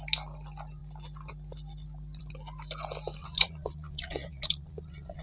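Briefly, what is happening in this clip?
A person chewing a mouthful of rice and vegetables eaten by hand, with many small wet mouth clicks and smacks.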